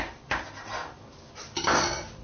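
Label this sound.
knife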